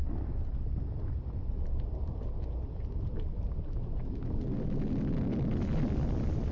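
Volcanic eruption: a steady deep rumble of the erupting vent with scattered sharp crackles and pops, turning fuller and hissier about four and a half to five and a half seconds in.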